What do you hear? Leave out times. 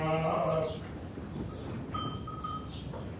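Footsteps of a crowd moving, a dense continuous shuffle of many treads.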